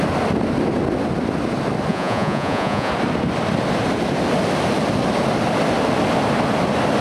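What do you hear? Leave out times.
Lake Superior surf: choppy waves breaking into foam and washing over flat bedrock shoreline in a continuous rushing noise, with wind buffeting the microphone.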